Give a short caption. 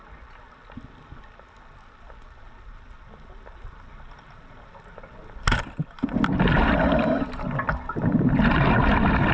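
Underwater camera sound: a muffled water rumble with several loud surges of bubbling and gurgling.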